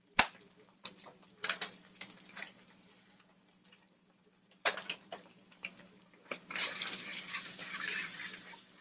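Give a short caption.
Eggs sizzling in a nonstick skillet while a fork scrambles them, scraping and tapping sharply against the pan a few times.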